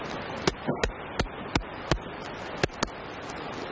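Irregular sharp clicks and knocks, about eight of them, over a steady hiss: handling noise on a helmet-mounted action camera as the helmet is moved about.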